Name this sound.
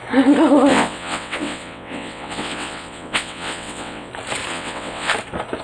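paper rustling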